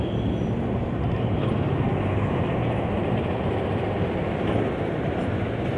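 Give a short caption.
CC 206-class diesel-electric locomotive running light along the station tracks.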